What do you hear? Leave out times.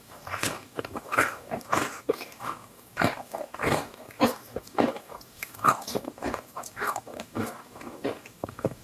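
Close-miked eating: bites and chewing of an Oreo whipped-cream crepe.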